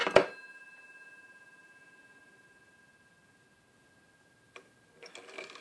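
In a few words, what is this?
telephone bell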